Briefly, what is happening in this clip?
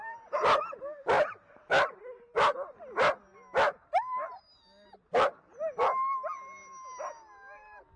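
A team of harnessed sled dogs barking sharply over and over, mixed with long wavering howls and yelps. This is the clamour of dogs hitched to the gangline and eager to run.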